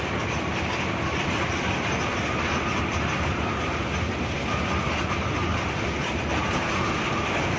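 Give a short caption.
Inside a Hino RK8 R260 diesel coach at highway cruising speed: steady engine drone mixed with tyre and road noise through the cabin.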